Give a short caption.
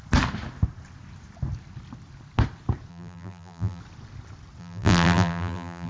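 Aerial fireworks shells bursting overhead.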